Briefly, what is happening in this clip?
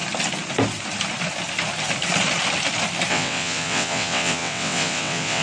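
Steady hiss of rain, with a few sharp knocks as things are set down in a wooden mortar.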